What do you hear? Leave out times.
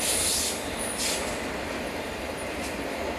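Loaded railway tank wagons of a freight train rolling past on curved track.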